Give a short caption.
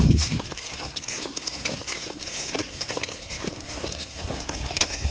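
Footsteps and a dog's paws crunching and rustling through dry fallen leaves on a dirt trail, a steady crackle broken by a couple of low rumbles.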